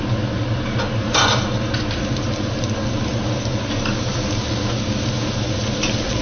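Sliced onions and whole spices frying in hot oil in a kadai, with a steady crackling sizzle. About one and a half seconds in there is a short, loud burst of sizzling as raw potato chunks go into the oil. A steady low hum runs underneath.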